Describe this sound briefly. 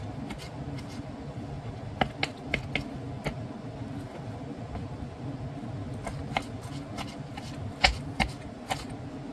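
Kitchen knife slicing and dicing an orange bell pepper on a bamboo cutting board.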